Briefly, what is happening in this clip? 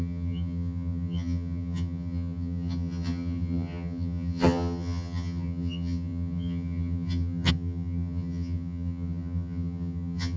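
Chicks peeping faintly now and then and clicking their beaks as they peck feed from a plastic feeder, over a steady low hum.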